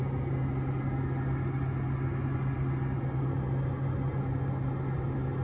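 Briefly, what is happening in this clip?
Cabin noise of a Piper Meridian in flight: the single PT6A turboprop engine and propeller make a steady low drone.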